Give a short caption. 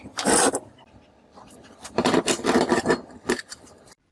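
Small steel tube and sheet-metal bracket handled with a hand tool on a worktable: sharp metallic clinks and scrapes.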